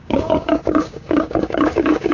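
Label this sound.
pig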